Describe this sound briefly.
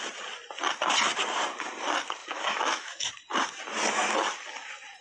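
Shaved ice coated in matcha powder being chewed close to the microphone.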